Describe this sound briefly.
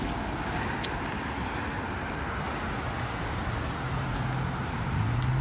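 Road traffic on a wet city street, with cars passing.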